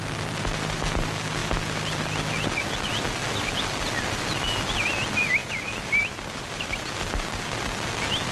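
Birds chirping in short quick trills over a steady hiss with occasional clicks from an old film soundtrack. A low hum cuts off about two and a half seconds in.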